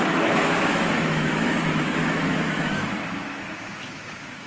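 A road vehicle going past, its engine and road noise loud at first and fading away over about four seconds.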